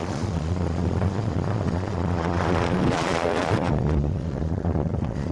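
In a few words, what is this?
wind noise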